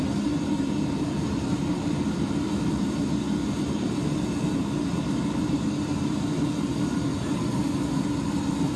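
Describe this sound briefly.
Burner of a small foundry crucible furnace running, a loud, steady rushing noise with a faint even hum, as it heats bronze for pouring.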